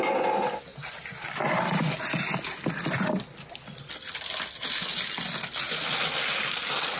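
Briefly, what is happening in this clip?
Hands working at a clay oven's metal tray.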